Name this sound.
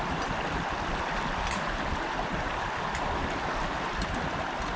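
stream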